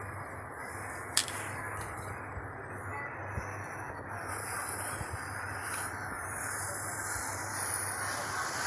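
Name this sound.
water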